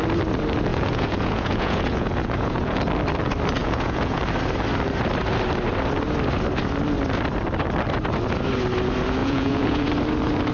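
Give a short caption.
Can-Am Maverick X3 side-by-side's turbocharged three-cylinder engine running hard, its pitch rising and falling as the throttle comes on and off through whoops and turns, with wind buffeting the microphone.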